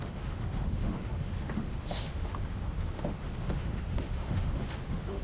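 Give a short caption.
Wind rumbling steadily on the microphone and water lapping against a kayak, with faint scattered clicks.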